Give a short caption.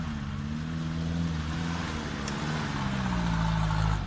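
Off-road 4x4's engine revving hard under load as it climbs a steep muddy bank.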